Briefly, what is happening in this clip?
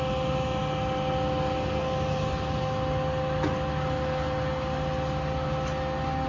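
A barge-mounted knuckle-boom crane's engine and hydraulics run steadily with a constant whine as it hoists a boat lift.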